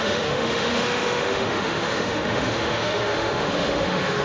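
Several dirt-track race cars running at speed around a clay oval, their engine notes overlapping in a steady drone that rises and falls as the cars pass.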